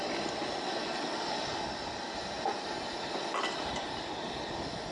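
Canned corn tipped from its can into a skillet of chicken on a propane camp stove, with two light clicks about midway through, over a steady low rushing noise.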